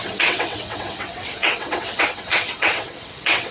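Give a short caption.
Chalk tapping and scraping on a chalkboard as a formula is written.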